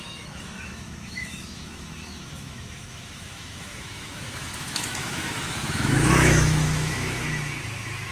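Outdoor street noise with a motor vehicle passing close by: a low engine rumble that swells to its loudest about six and a half seconds in and then fades.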